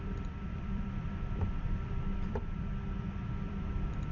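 Steady machine hum and hiss of room equipment, heaviest in the low range, with a thin steady whine above it and a few light clicks scattered through.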